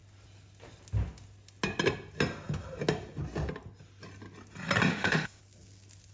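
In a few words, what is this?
frying food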